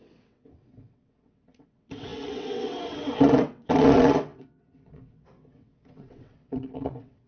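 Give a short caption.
Power drill driving a screw for a closet-pole bracket into the wall.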